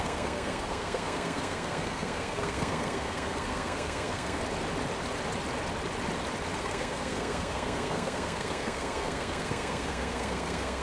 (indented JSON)
{
  "title": "Rowsley, UK - Caudwell Mill ...",
  "date": "2016-11-03 07:10:00",
  "description": "Mill race soundscape ... Caudwell Mill ... Rowsley ... background noise ... calls of mallard ducks ... lavalier mics clipped to baseball cap ...",
  "latitude": "53.19",
  "longitude": "-1.62",
  "altitude": "103",
  "timezone": "Europe/London"
}